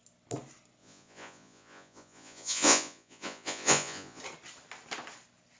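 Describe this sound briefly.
A cardboard shipping box being slit open with a knife and its flaps pulled open.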